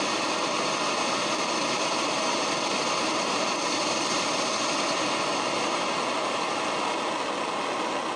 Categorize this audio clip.
Sound effects > Other mechanisms, engines, machines